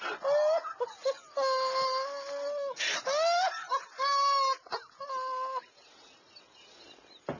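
A man's uncontrollable laughter, stifled into long, high-pitched whimpering squeals. There are about five bouts in the first six seconds, then it dies down.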